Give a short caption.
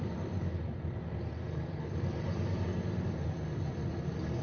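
Interior running noise of a Volvo B9TL double-deck bus, its six-cylinder diesel engine humming under way, heard from the lower deck along with road noise.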